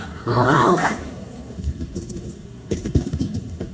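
Two small Lhasa Apso–Shih Tzu–Poodle mix dogs play-growling as they wrestle, a loud rough growl in the first second, followed by scattered light clicks in the second half.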